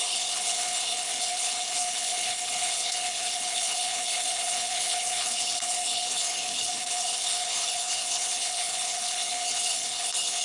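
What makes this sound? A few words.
miter saw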